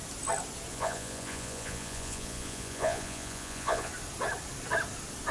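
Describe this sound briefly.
Dogs barking and yipping in short, separate barks, about nine in all.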